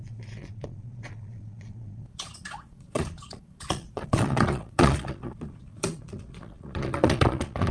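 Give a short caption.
Toys and their packaging being handled by hand: scattered small clicks and taps.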